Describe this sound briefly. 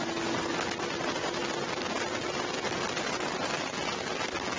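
Mercury Racing 300 outboard motor running at full throttle, pushing a speedboat from about 35 to over 100 mph. Its note climbs gradually in pitch under a steady rush of wind and spray.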